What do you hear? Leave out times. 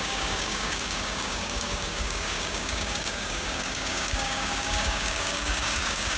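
N-gauge Hankyu 9300 series model train running on the track loop: a faint motor whine that slowly rises and falls in pitch as it goes round, over a light hiss.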